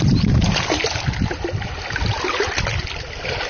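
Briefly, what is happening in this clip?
A hooked fish thrashing and splashing in shallow water among reeds as it is drawn to shore.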